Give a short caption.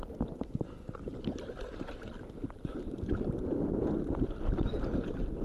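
Sea water moving around a microphone held at the surface, with scattered small splashes.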